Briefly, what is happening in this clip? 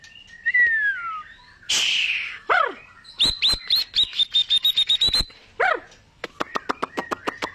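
Many caged birds chirping and chattering faintly.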